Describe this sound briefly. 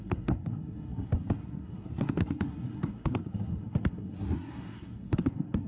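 Fireworks display.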